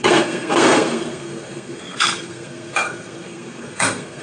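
Two clanks of an enamel cookware lid being handled, the second ringing briefly, then a series of sharp clinks of a utensil against a dish, about one a second, as in stirring or mixing.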